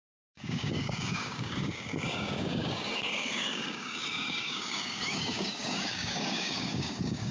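Electric motor and gear whine of a Traxxas E-Maxx RC monster truck, rising and falling in pitch as it speeds up and slows, over irregular low thumps. It begins shortly after a brief silence.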